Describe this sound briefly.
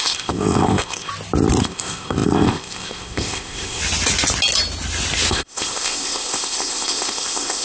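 A run of sharp knocks and taps on a wooden dough board.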